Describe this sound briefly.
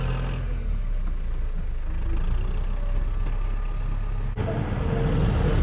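Farm tractor's diesel engine running under load as its front loader bucket pushes manure. The sound changes abruptly several times.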